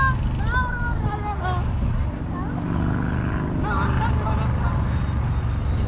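Short bits of talking over a steady low rumble.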